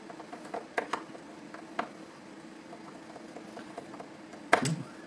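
Light clicks and taps of a precision screwdriver driving T7 screws into the display hinge of a 2008 unibody MacBook Pro, with a louder clack about four and a half seconds in. A steady low hum runs underneath.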